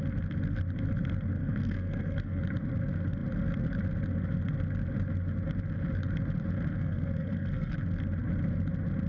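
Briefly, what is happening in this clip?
Steady wind rush and low road rumble on a bicycle-mounted camera's microphone while riding a cross bike on asphalt, with faint scattered ticks.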